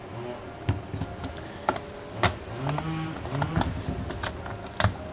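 Scattered clicks and light knocks of a screwdriver and hands working on the plastic housing of a veterinary slit lamp, taking out its Phillips screws; about five sharper clicks stand out.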